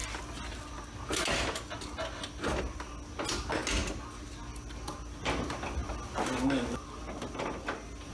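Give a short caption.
Scattered metal clanks and knocks from a screw-type jack being set and adjusted under a car's front subframe.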